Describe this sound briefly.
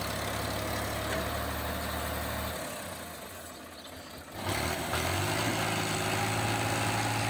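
Tractor diesel engine running at a low, steady speed while pulling a heavily loaded trolley.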